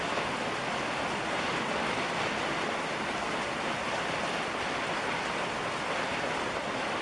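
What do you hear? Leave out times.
Heavy rain falling steadily through pine trees, an even, dense hiss.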